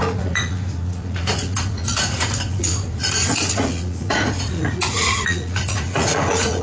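Metal utensils clinking, tapping and scraping against hard surfaces in an irregular run of sharp clicks, busier in the second half, over a steady low hum.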